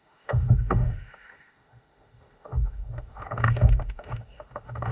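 Thumps and knocks against a kayak with sharp clicks as a caught olive flounder is handled: a short bout about half a second in, then a longer one from nearly three seconds in.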